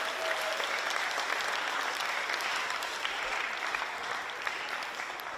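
An audience of schoolchildren applauding, a steady patter of many hands clapping that eases off slightly near the end.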